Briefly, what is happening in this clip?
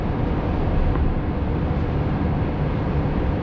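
Steady engine and road rumble of a moving vehicle, heard from inside its cabin.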